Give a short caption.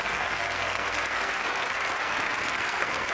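Large stadium crowd clapping: a dense, steady applause.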